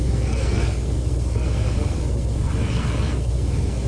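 A person's soft breathing: a few short puffs of breath over a steady low hum.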